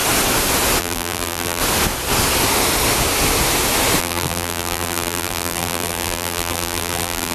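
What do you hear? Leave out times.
Steady, loud rush of water falling down a waterfall over 40 m high: an even hiss spread across all pitches.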